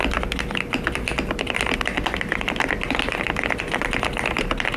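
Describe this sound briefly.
Steady fast typing on a GMMK Pro with a polycarbonate plate and foam mod, lubed Cherry MX Black linear switches and thick PBT NP-profile keycaps: a dense clatter of keystrokes.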